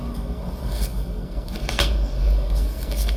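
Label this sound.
playing cards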